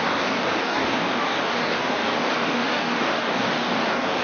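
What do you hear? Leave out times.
Station platform ambience: a steady, even rushing hiss that does not change, with a Shinkansen train standing at the platform opposite.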